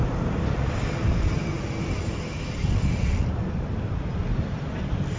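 Steady road and wind rumble of a car driving at speed, a low rumble with hiss above it that dips for about two seconds midway.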